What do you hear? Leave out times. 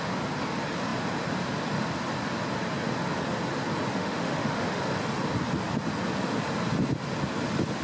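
Heavy sea surf breaking around rocks, a steady rush of noise that swells slightly now and then, with wind on the microphone.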